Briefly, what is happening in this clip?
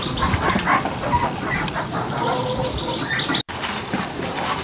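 Puppies playing with a rubber clog, chewing and tugging at it: many short clicks and scuffs, with short puppy vocal sounds in between.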